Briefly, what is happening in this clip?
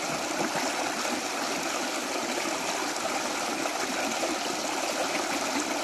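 Shallow rocky stream rushing over stones and small drops, a steady, unbroken flow of water.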